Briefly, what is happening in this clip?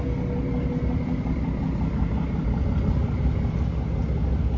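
River tour boat's engine running with a steady low rumble while the boat manoeuvres alongside a pier.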